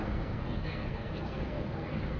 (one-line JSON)
{"title": "Ruifang Station, New Taipei City - Square", "date": "2012-11-13 18:45:00", "latitude": "25.11", "longitude": "121.81", "altitude": "63", "timezone": "Asia/Taipei"}